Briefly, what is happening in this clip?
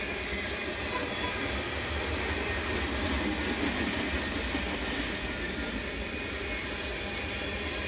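Freight cars of a Canadian National mixed freight, mostly tank cars and covered hoppers, rolling past: a steady rumble of steel wheels on rail, with clickety-clack as the wheels cross rail joints.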